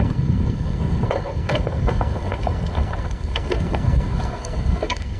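A handful of sharp plastic clicks and knocks as toy dump trucks are handled and pushed together, the loudest two about a second and a half and one and a half seconds in, over a steady low rumble of wind on the microphone.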